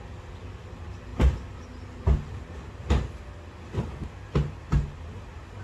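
Six soft, dull thumps at irregular spacing as hands pat and smooth pillows and bedding on a bed, over a steady low background hum.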